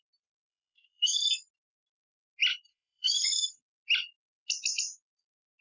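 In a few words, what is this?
leafbird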